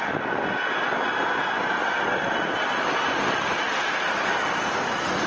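Diesel engine of a wrecked single-deck coach running steadily as the coach drives past on the track.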